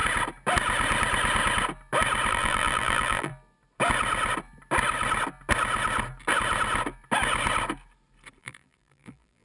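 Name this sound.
airsoft gun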